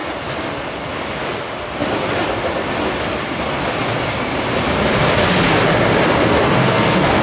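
Electric-locomotive-hauled container freight train running through a station. Its rumble builds steadily as it approaches and turns loud about five and a half seconds in as the train draws level, then the container wagons roll past.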